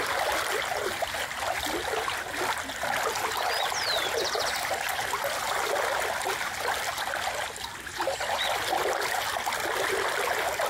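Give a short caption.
Shallow river babbling over a riffle, a steady gurgling rush of water with many small splashes.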